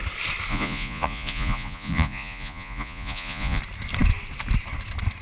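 Footsteps running through dry leaf litter and brush: irregular heavy footfalls and crunches, the loudest about halfway through.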